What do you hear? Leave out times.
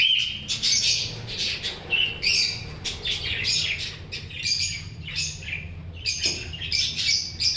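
A flock of budgerigars chattering and chirping: a dense run of short, high-pitched calls with a few brief lulls, over a low steady hum.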